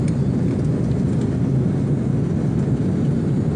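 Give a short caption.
Steady low roar of engines and rushing air inside the cabin of an Airbus A330 climbing after takeoff.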